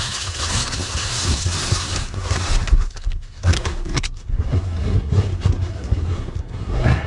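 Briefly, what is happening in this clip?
Rummaging through rubbish in a plastic wheelie bin: plastic bags and wrappers rustling and crinkling, with plastic drink bottles and aluminium cans knocking and clicking as they are handled. A steady low rumble runs underneath.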